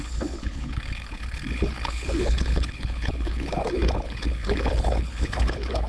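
Mountain bike riding over a rough dirt trail, heard from a handlebar-mounted action camera: a loud, steady low wind rumble on the microphone, with constant rattling and knocks from the bike over the ground.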